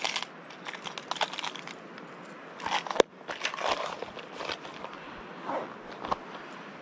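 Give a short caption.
Rustling and crinkling handling noises with scattered sharp clicks, in clusters through the first two thirds, over a steady rushing hiss.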